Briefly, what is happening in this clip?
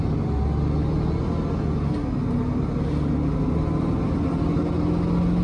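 City bus heard from inside its passenger cabin while driving, a steady engine and drivetrain hum over road noise.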